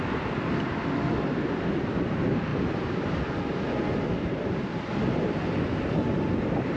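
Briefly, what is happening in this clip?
Heavy wind buffeting the microphone while riding a Kaabo Wolf King GT electric scooter at speed, over steady tyre and road noise, with a faint thin whine.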